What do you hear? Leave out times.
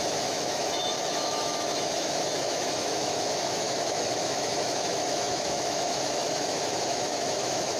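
1325 ATC CNC router running, a steady, even whir of its spindle and machine motors with no changes in pitch or level.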